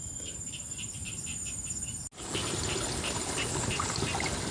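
Crickets chirping in a steady pulsing rhythm, about five chirps a second. About two seconds in, the sound cuts to water trickling along a small irrigation ditch, with faint insect calls still in it.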